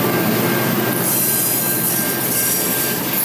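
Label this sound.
train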